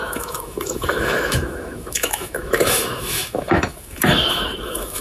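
Close-miked chewing and mouth smacking as a person eats pounded yam and vegetable soup with snail and fish by hand. A few sharp clicks stand out, loudest about three and a half and four seconds in.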